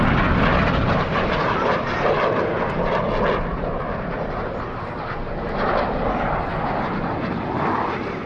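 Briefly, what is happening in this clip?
Jet noise from BAE Hawk T1 jet trainers' Rolls-Royce Adour turbofan engines flying display manoeuvres overhead: a steady rush that slowly fades.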